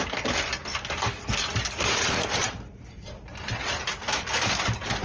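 Aluminium foil crinkling and rustling as it is handled around a turkey on a wire frying rack, in uneven bursts with a brief lull about three seconds in.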